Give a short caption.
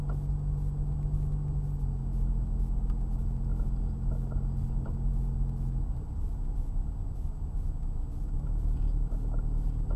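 Car driving on a snow-covered road, heard from inside the cabin: steady low road rumble with an engine hum that shifts in pitch a few times.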